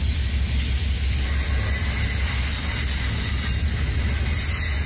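Double-stack intermodal container train rolling past: a steady, loud rumble and rolling rail noise from the well cars' wheels on the track.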